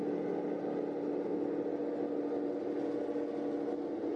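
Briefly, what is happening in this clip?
Tamiya 1/16 Centurion RC model tank driving, its sound unit playing a simulated tank-engine sound through the model's speaker, with the whir of the drive motors and gearbox. The engine note holds steady.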